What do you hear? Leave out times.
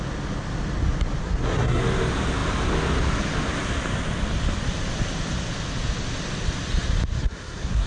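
City street noise of traffic with wind on the camera's microphone, broken by several abrupt cuts.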